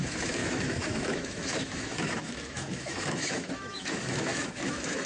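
Empty plastic water jugs and jerrycans clattering, a series of irregular knocks as they are handled and set down against one another and the paving.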